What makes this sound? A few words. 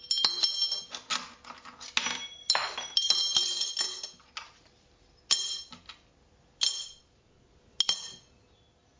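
file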